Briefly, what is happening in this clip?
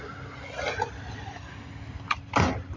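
Skateboard wheels rolling on concrete.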